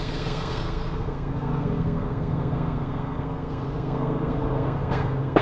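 A steady, low engine drone, with one sharp click near the end.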